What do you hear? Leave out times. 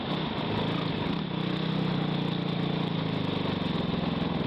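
Kawasaki KFX450R quad's freshly rebuilt single-cylinder four-stroke engine running while riding, its revs rising and falling with the throttle.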